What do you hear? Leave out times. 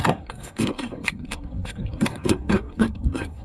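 A small snook flapping on the line and slapping against the hard plastic of a kayak, a rapid, irregular series of sharp taps and smacks. It opens with a brief rising squeak.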